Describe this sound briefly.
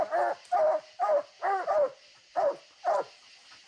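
Coonhounds barking treed at the base of a tree.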